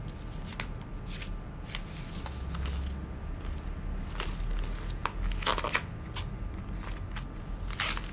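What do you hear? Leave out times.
Stickers being peeled from their sheet and pressed onto an iPad case: scattered light rustles, crinkles and small taps.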